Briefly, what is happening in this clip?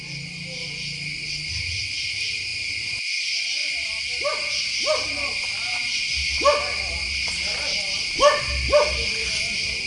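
Night ambience: a steady chorus of chirring insects such as crickets.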